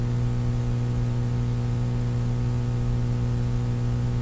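Steady low electrical hum with faint hiss underneath, unchanging throughout: room tone with mains-type hum.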